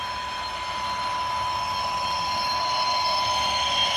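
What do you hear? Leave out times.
Electric motor whine of model trains running on a model railway layout, with a steady high tone underneath. The whine swells.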